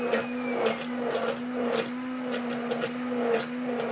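Handheld immersion (stick) blender motor running at a steady hum, its blade churning melted oils and shea butter in a slow-cooker crock, with frequent sharp clicks throughout.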